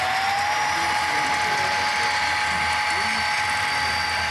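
HO-scale Canadian National model diesel locomotives running along the yard track, with a whine that rises in pitch during the first second and then holds steady, over a low mechanical hum.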